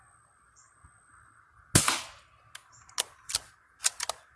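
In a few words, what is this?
rifle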